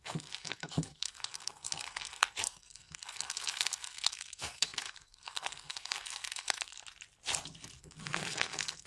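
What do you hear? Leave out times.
Bead-filled crunchy slime squeezed and kneaded by hand, crackling and popping densely in waves with short pauses between squeezes.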